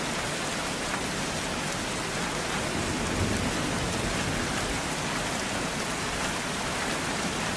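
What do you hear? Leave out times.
Steady rainfall, a dense even hiss of raindrops striking surfaces.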